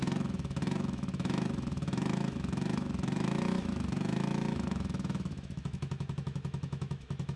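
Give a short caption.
Honda Fusion scooter's single-cylinder four-stroke engine running on its first start after ten years in storage, pulsing steadily at idle.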